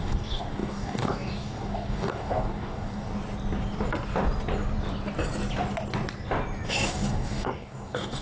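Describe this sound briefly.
Knife chopping smoked sausage on a wooden cutting board.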